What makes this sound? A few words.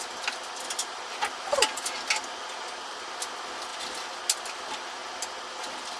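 cable handling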